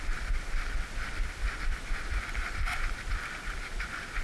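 Dull, irregular thumps of a GoPro Hero3 jostled on the harness of a trotting dog, knocking with each stride over a steady hiss, with one sharp click about three seconds in.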